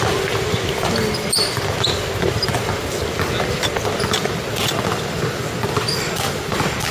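Basketball bouncing now and then on an outdoor hard court, a few irregular sharp knocks, with a couple of short high squeaks.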